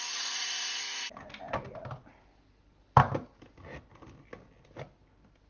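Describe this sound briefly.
Ninja Creami Breeze ice-cream maker running, its spinning blade shaving through a frozen pint of blended blueberries with a steady hum and a crackling scrape.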